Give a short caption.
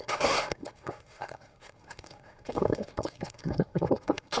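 Irregular rustles and snaps for most of the stretch.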